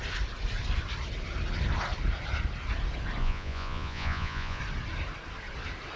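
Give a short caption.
Twin model jet turbines of a radio-controlled A-10 Warthog running in flight.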